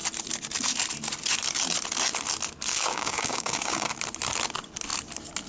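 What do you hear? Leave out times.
Foil wrapper of a 2008 Leaf Limited football card pack being torn open and crinkled by hand.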